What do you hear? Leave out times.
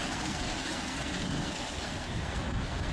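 Aquarama Stargate S10 rollover car wash running over a car: a steady mix of machine motor noise and wash noise, shifting a little as the gantry works.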